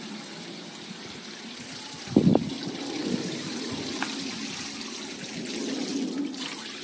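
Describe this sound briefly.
Water splashing steadily from a spout into a garden fish pond, a constant running hiss.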